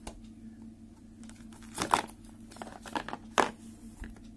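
Cardboard and paper packaging of a smartphone box rustling and scraping as the phone is pulled out of its tray by hand, in two short bursts of crackling about two seconds in and again around three to three and a half seconds in. A steady low hum runs underneath.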